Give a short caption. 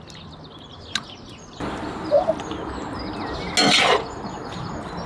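Metal serving spoon clinking and scraping against a ceramic plate and cooking pot as thick meat and vegetable stew is spooned out, with soft wet plops of food. Several sharp clinks, the loudest late on.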